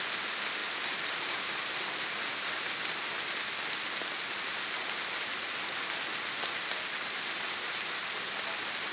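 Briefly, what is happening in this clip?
Soft rain falling steadily, an even hiss of many small drops with no thunder.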